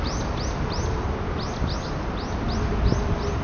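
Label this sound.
bird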